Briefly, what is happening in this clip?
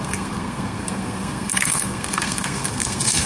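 Dry laundry cornstarch crunching and crackling, in a few clusters of short crisp crackles.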